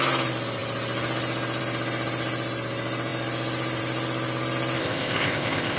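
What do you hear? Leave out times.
Nissan Titan drag truck's VK56DE 5.6-litre V8 running at a steady engine speed, heard from under the truck.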